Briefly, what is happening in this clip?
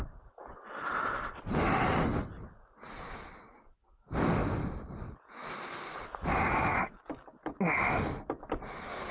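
A man breathing hard.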